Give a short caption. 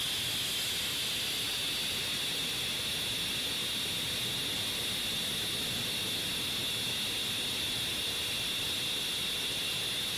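F-15 Eagle's twin jet engines running as the fighter taxis.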